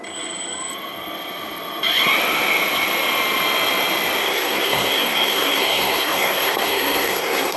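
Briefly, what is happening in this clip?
Multirotor drone's electric motors and propellers: after a sharp click, the motors spin up to a whirring idle.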